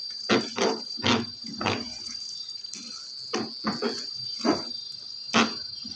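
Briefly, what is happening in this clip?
Plastic spatula stirring chicken pieces in thick buttermilk sauce in a non-stick pan: irregular scrapes and knocks against the pan, about a dozen, over a faint steady high-pitched tone.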